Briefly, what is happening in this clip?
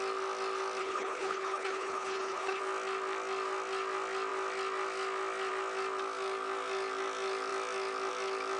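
Small benchtop band saw running steadily while it cuts through a block of red wax, a pattern for a cast sword guard, with a steady motor hum and whine.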